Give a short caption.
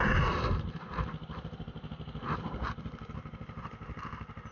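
Dirt bike engine idling with a steady, rapid low putter.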